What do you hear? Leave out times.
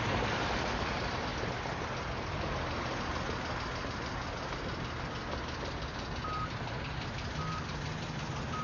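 Steady street traffic with a low engine hum.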